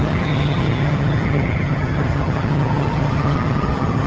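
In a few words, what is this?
roller coaster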